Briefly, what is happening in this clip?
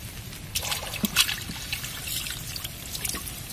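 Water trickling and splashing off a fishing net as it is hauled hand over hand out of the water into a boat.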